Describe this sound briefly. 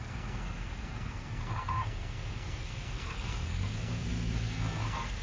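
Engine and road rumble heard inside a small van's cabin while it drives through traffic: a loud, steady low drone.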